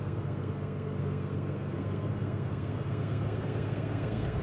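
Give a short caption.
Truck engine running steadily as the truck drives.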